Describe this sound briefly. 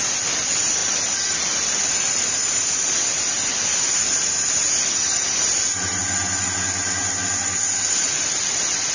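Bench grinder's wire wheel scrubbing rust off a steel pipe wrench part pressed against it, a steady high hiss.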